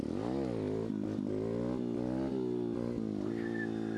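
125cc dirt bike engine under throttle, rising sharply in pitch in the first second and dropping back, then swelling and falling several more times as the rider works the throttle.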